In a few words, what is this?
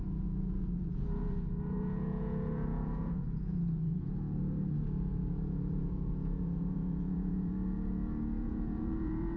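race car engine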